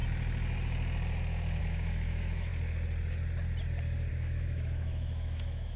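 Kubota tractor's diesel engine running at a steady speed.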